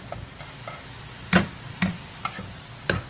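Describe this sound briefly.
A metal spoon scrapes and knocks irregularly against a metal pan as softened shredded cabbage and carrots are stir-fried over a high gas flame. A steady low sizzle from the frying vegetables runs underneath.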